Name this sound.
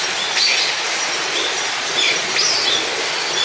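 bird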